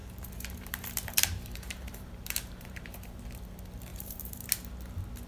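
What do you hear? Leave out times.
Scattered crinkles, snips and sharp clicks as a thin, brittle cured-resin bowl is handled and its edges trimmed with scissors.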